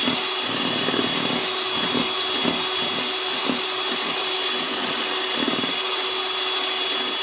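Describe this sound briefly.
Electric hand mixer running at a steady speed, its twin beaters whipping instant coffee, sugar and hot water into dalgona foam: a continuous motor whine with a steady high tone.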